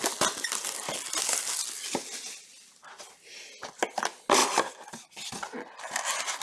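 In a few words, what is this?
plastic wrap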